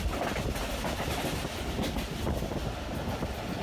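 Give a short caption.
Rehman Baba Express passenger train running at speed, its wheels clattering over the rail joints without a break against a steady rush of noise, heard from a carriage window.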